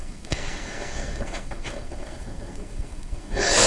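Handling noise from a small petrol engine being worked over on a wooden table: scattered light clicks and knocks, a faint scrape, and a short rush of noise near the end.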